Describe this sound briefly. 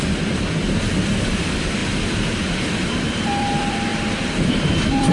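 City bus heard from inside the cabin: a steady low hum while it stands.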